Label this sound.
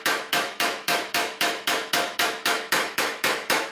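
knockdown punch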